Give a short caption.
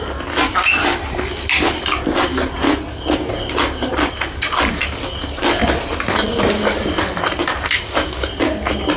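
Close-up eating sounds.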